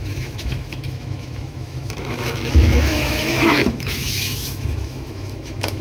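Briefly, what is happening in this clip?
Cloth rustling and scraping as a fabric cover is handled and folded, over a steady low rumble, with a few light knocks.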